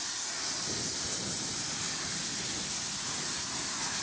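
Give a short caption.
SECR C class steam locomotive No. 592 pulling away, steam hissing from its open cylinder drain cocks.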